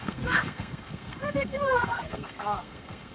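Several boys shouting and laughing in short excited bursts, over a low rumble of wind on the microphone.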